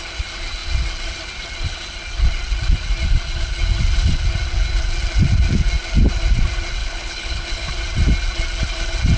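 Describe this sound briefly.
Homemade electric Krot cultivator, its motor run through a variable-frequency drive and chain-driving rotary tiller tines, running with a steady whine while tilling unbroken sod.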